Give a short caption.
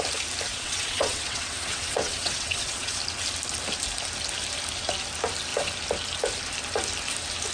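Chicken thighs browning in about half a cup of hot cooking oil in a pot over medium-high heat: a steady sizzle with scattered sharp pops.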